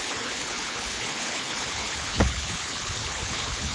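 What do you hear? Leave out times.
Waterfall spilling down a rock face: a steady, even rush of falling water, with a few short low thumps on the microphone.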